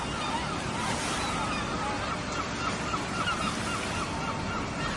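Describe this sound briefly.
Birds calling over a steady rushing noise.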